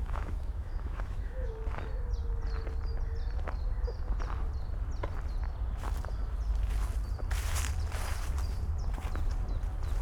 Borschemich, Erkelenz, Alter Kirchweg - slow walk
Borschemich, half abandoned village, slow walk along Alter Kirchweg, trying to approach the howling dog.
(tech: SD702, DPA4060)
Erkelenz, Germany, 3 April, 14:00